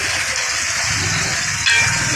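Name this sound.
frying food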